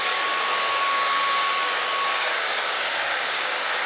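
Handheld hair dryer running steadily on long hair: a constant rush of air with a thin, steady whine from its motor.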